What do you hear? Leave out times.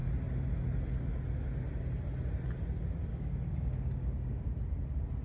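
Caterpillar diesel engine of a 1955 International truck idling steadily, a low even rumble.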